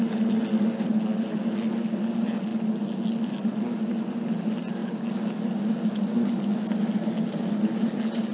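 A swarm of disturbed European hornets buzzing close around their nest, a dense steady hum with a wavering, fluttering texture.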